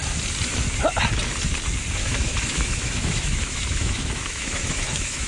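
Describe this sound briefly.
Wind buffeting an action camera's microphone during a fast mountain-bike descent, with the tyres rolling over a packed dirt trail and a few knocks from the bike.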